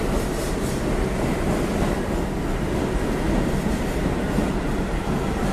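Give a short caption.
R62 subway train pulling into the station and braking to a stop along the platform.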